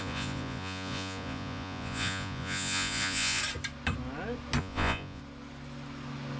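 A pole saw's metal drive shaft sliding and scraping down inside its metal shaft tube, metal rubbing on metal, followed by a few sharp knocks about four to five seconds in as the tube is handled and set down on the bench.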